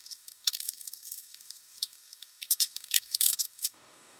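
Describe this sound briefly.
A smartphone's cardboard retail box being unwrapped and opened by hand.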